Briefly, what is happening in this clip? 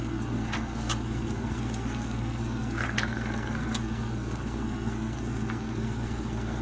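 Twin outboard engines of an RNLI Atlantic 85 inshore lifeboat running steadily at low revs, holding the boat in its recovery cradle. A few light knocks sound over the engine hum.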